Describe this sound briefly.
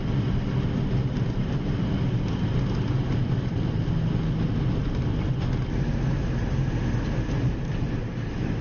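Engine and road noise of a moving vehicle, heard from inside it: a steady low hum with tyre and wind noise.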